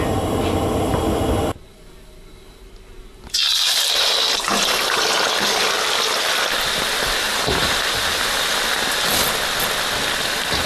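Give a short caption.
Chili flakes and Sichuan peppercorns sizzling in hot oil in a wok.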